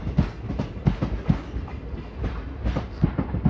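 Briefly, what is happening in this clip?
Passenger coaches rolling past close by at low speed, their wheels clicking and knocking over the rail joints in a continuous clatter over a steady low rumble.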